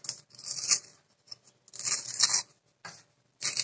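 Paper cupcake liner being peeled slowly off a set chocolate cup, tearing and crinkling in three short spells of about half a second each.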